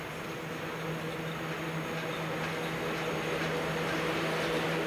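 ET22 electric freight locomotive approaching with a train of LPG tank wagons: a steady electric hum over the rolling rumble of wheels on rail, growing louder.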